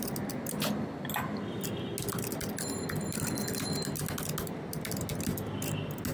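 Typing on a computer keyboard: an uneven run of quick key clicks with short pauses, entering a command in a terminal.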